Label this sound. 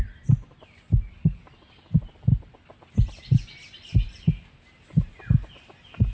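heartbeat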